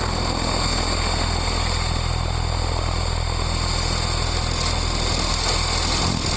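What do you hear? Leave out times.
Align T-Rex 600E Pro electric RC helicopter heard from its own canopy: the main rotor's steady low hum and the electric motor's high whine, running on a 6S battery instead of 12S, with strong wind on the microphone.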